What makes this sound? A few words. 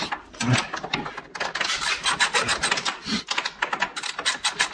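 ratchet wrench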